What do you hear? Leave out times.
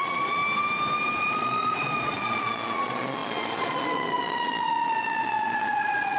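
Fire engine's siren wailing as the engine responds to a call.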